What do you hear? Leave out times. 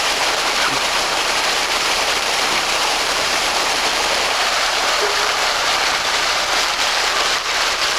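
Water gushing from an open fire hydrant and splashing onto the street pavement: a steady rushing hiss.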